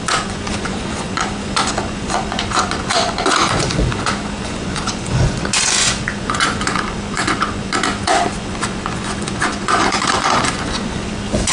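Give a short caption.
Hands handling a Philips SBC288 home alarm's metal-backed plastic case and its polystyrene packing: irregular clicks, knocks and short scrapes of hard parts being picked up, set down and opened. A faint steady hum runs underneath.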